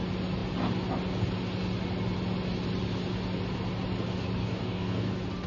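Steady low machine hum over the background noise of a busy market.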